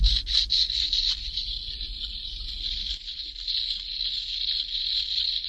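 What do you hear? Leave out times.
In-shell macadamia nuts being handled.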